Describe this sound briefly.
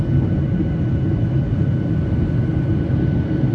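Jet airliner in flight, heard from a cabin window seat over the wing: a steady low roar of engines and airflow, with a few thin, steady whining tones on top.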